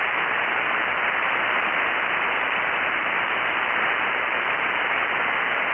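Ham radio transceiver receiving on the 7.188 MHz single-sideband net frequency: a steady hiss of band noise with no station transmitting, so no emergency traffic has answered the call.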